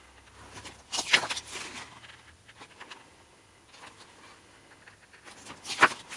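Paper pages of an album photobook being turned by hand, giving two soft rustling swishes, one about a second in and a sharper one near the end.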